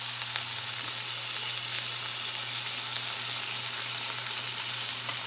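Beef rump roast searing in beef tallow in a hot pan: a steady sizzle with a few small pops. Under it runs the steady low hum of the stove's range hood fan.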